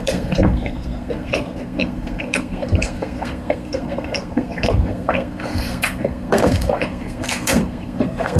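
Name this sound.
paper wrapper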